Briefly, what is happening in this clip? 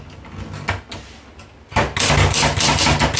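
Privileg 270T manual portable typewriter being typed on.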